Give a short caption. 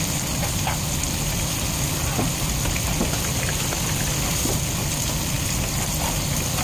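Sliced sausage frying in oil in a skillet: a steady sizzling hiss with a few small pops.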